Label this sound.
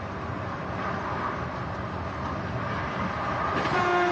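train horn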